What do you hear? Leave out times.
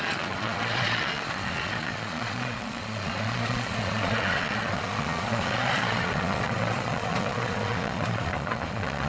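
Caterpillar 963C track loader's diesel engine running steadily as the machine works, its pitch shifting slightly with load.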